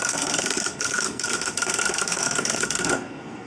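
Small pull-chain toy's clockwork mechanism running down, a fast whirring rattle of clicks with a steady whine under it, cutting off about two and a half seconds in.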